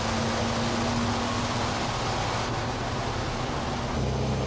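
Racing truck's engine running steadily with a low drone and rushing noise, its tone shifting slightly about three seconds in and again near the end.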